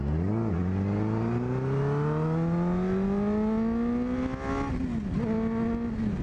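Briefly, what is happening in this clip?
Suzuki GSX-R600 K1's inline-four engine pulling through the gears.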